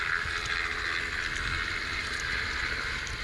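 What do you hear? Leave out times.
Racing kayak being paddled: the double-bladed paddle dipping and splashing water on alternate sides and water washing along the hull, with a low rumble of wind on the helmet camera's microphone.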